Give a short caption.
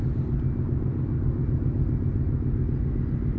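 A steady low rumble throughout.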